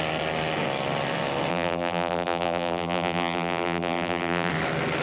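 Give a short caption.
Several racing kart engines running hard, their overlapping pitches repeatedly rising and falling as the karts accelerate and ease off.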